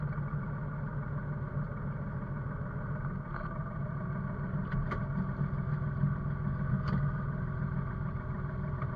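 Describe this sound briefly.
Forest machine's diesel engine running steadily at idle, heard from inside the cab.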